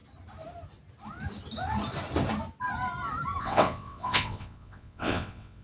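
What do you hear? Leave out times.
Plastic parts of a ring light's phone holder and stand clicking and knocking as they are handled and fitted, a handful of sharp clicks spread through.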